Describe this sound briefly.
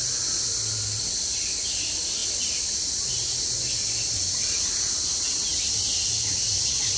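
Steady high-pitched drone of an insect chorus.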